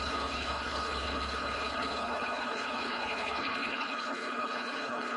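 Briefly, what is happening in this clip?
Milling machine spindle running steadily as an end mill cuts hex flats on a small threaded metal part.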